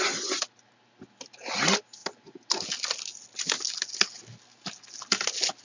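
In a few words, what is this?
plastic wrap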